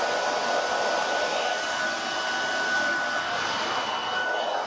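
Handheld hair dryer running steadily, blowing into an ankle sock stretched over its nozzle: a steady rush of air with a thin high whine from the motor and fan.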